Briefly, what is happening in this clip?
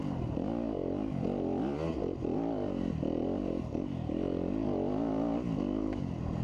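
2018 Yamaha WR250F's single-cylinder four-stroke engine being ridden hard, its revs rising and falling constantly with the throttle.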